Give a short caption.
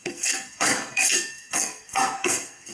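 Metal spoon scraping and clinking against a stainless steel pan while stirring chilli powder into fried spices.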